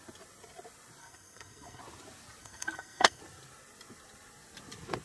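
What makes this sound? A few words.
clicks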